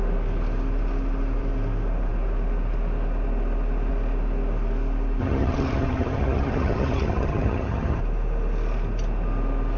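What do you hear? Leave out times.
Skid steer loader's engine running steadily under way, heard from inside the cab, with a constant low hum and a steady drone.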